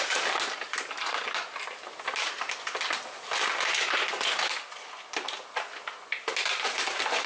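Clear plastic parts bag crinkling as it is handled in the hands, in several separate spells of crackling.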